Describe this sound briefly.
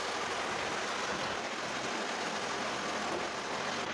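Potato chunks shallow-frying in hot oil in a nonstick kadai, a steady sizzle.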